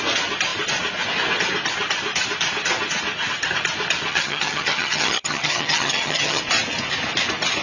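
Motor-driven bamboo-processing machine running steadily, with a dense rapid clatter as bamboo is fed through it.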